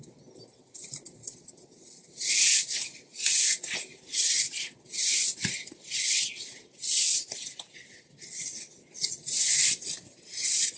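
Silicone gorilla squeeze toy being squeezed and kneaded by hand: a regular series of about ten short scratchy rubbing sounds of skin on the rubbery surface, starting about two and a half seconds in.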